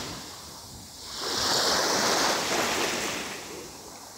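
Sea surf: one wave washing up the beach, a soft rushing that swells about a second in and fades away again near the end.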